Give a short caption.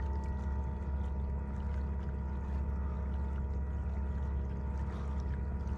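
Bixpy J-2 electric kayak motor running at a steady speed: a constant low hum with a thin, even whine above it, with water washing along the hull.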